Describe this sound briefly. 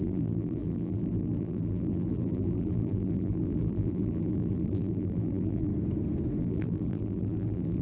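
Steady loud rumble of a Boeing 737-800's twin CFM56-7B26 turbofans and the rushing air, heard inside the passenger cabin during the climb after takeoff.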